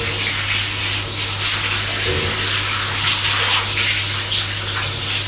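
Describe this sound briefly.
Handheld shower spraying water over a large dog in a shower cubicle: a steady hiss of running water with splashing.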